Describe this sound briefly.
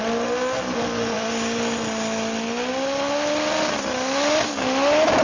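Drag-race pickup truck doing a burnout: engine held at high revs while the rear tyres squeal.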